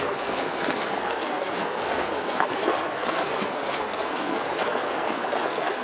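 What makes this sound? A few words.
river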